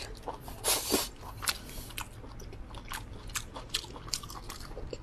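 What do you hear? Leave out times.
A person biting into and chewing a large piece of cooked pork intestine close to the microphone: irregular mouth clicks.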